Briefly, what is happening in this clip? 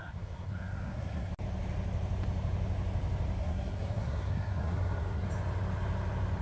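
Diesel earthmoving machines running at a construction site, with two reversing alarms beeping at different pitches.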